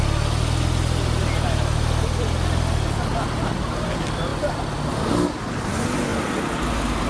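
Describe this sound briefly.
A Ferrari's engine idling steadily with small blips. After a cut, a louder sports-car engine is revved, its pitch rising and falling, over people talking.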